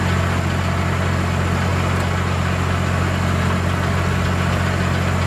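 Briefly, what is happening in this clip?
An engine idling steadily, an even low hum that does not change.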